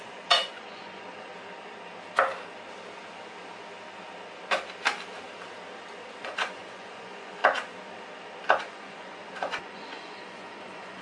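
Kitchen knife knocking on a bamboo cutting board as a red chili is sliced: about eight separate sharp knocks, unevenly spaced.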